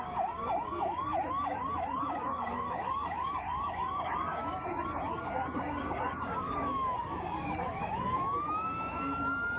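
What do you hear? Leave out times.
Emergency vehicle sirens wailing over one another.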